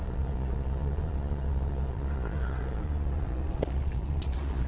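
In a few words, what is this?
truck engine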